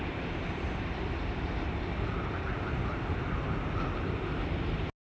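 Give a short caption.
Boeing 737-700 jet airliner's twin CFM56-7B turbofan engines at takeoff power as it climbs out, a steady low rumbling jet noise heard from the ground.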